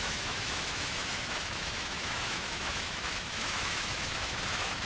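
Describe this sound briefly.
Loud rushing airflow on the onboard camera microphone of an FPV Raptor model airplane in flight.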